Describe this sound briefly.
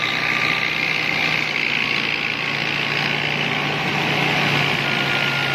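Tractor-driven thresher running steadily under load: the New Holland 640's diesel engine and the thresher's drum and blower make a continuous mechanical drone with a low hum, as straw is blown out and grain pours into the outlet.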